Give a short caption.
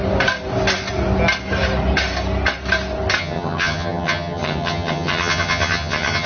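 Flat steel kottu blades clanging against a steel griddle as kottu roti is chopped.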